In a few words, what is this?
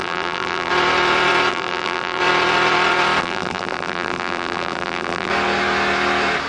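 engine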